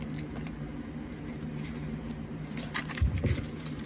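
A stack of 1990s basketball trading cards being handled: quiet flicking as the cards are leafed through, then a few short knocks about three seconds in, the loudest a low thump as the stack is squared in the hand. A faint steady hum sits underneath.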